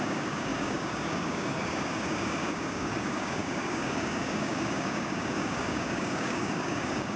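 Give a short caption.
Steady rush of a fast-flowing river, an even noise without breaks.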